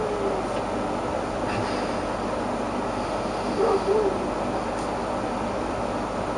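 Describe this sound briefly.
Steady low background hum and hiss.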